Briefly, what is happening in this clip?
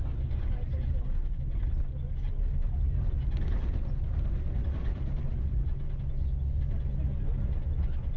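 Steady low rumble of a coach's engine and road noise, heard from inside the cabin while it drives, with indistinct voices talking over it.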